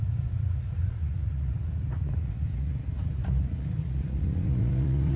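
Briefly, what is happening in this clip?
Jeep engine running at a low crawl over a rutted dirt mound.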